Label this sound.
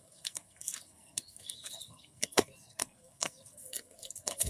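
footsteps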